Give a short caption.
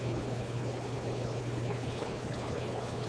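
Water running and splashing steadily in aerated live-seafood tanks.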